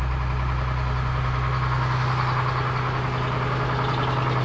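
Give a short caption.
Sawmill's diesel engine running steadily.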